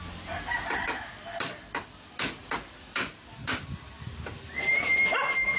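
A dog barking several times in quick succession, then a steady high whistle-like tone with two more short yelps near the end.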